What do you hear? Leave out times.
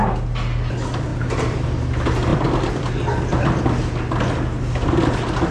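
Pigs being driven down a slatted-floor barn alley.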